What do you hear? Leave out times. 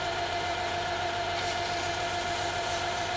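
Metal lathe running steadily at speed with a constant whine, turning the steam-engine piston while it is sanded down with fine paper to fit its cylinder.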